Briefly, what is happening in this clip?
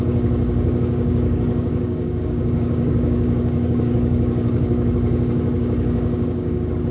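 Top-loading washing machine on its spin cycle.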